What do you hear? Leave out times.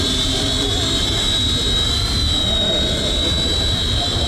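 Eachine E129 micro RC helicopter's electric motor and rotors whining steadily at a high pitch.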